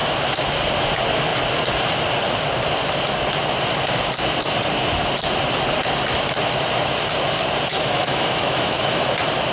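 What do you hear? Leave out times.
Pileated woodpecker pecking at pine bark while foraging.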